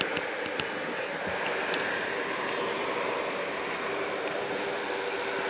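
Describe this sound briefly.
Distant military transport aircraft engines droning steadily across the airfield.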